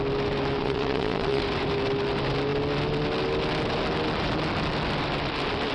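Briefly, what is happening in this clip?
Motorcycle engine running at road speed under heavy wind noise on the microphone.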